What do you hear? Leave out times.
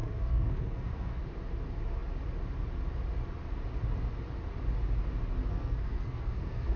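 Car engine speeding up.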